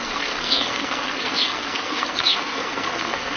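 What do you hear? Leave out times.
Steady trickling, running-water sound.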